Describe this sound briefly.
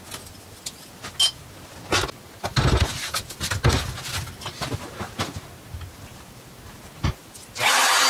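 Compact router running and cutting wood along an acrylic bow-tie template.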